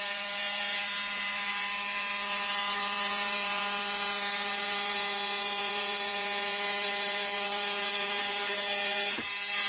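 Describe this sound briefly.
Milwaukee M18 Fuel 2836 oscillating multi-tool running steadily as it cuts through drywall, a loud, even buzz.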